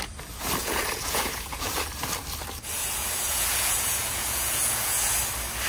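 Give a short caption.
A few light clicks and rustles.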